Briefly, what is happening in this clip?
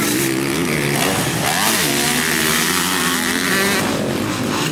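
Several motocross bikes racing, their engines revving up and down with the throttle, the pitches of more than one bike rising and falling and overlapping.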